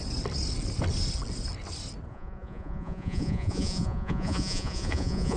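Fishing reel drag buzzing in spurts as a hooked fish pulls line off the reel, pausing for about a second midway, over low wind and water rumble.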